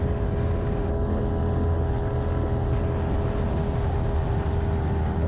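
Outboard motor of a small open fishing panga running steadily at cruising speed, a constant engine hum with no change in pitch, under the rumble of wind and water on the moving boat.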